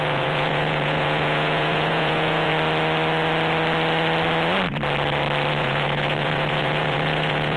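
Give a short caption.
Onboard sound of a 450-class racing motorcycle engine running hard on track, with wind rush over the microphone.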